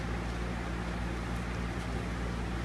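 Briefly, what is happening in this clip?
A steady low hum at a constant level, with faint small ticks now and then.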